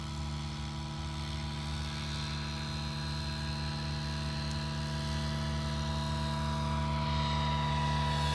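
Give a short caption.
Align T-Rex 700E electric RC helicopter flying: a steady rotor drone and motor whine with a sweeping, flanging whoosh as it lifts off and climbs away.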